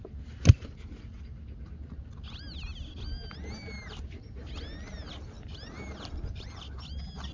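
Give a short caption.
Digging out a metal-detector target: scraping and knocking of a digging tool in the soil.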